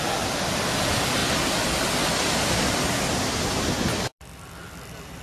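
Steady loud rushing of water that cuts off suddenly about four seconds in, leaving a much quieter outdoor background with a faint low hum.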